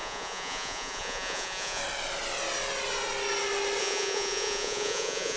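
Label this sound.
RC airplane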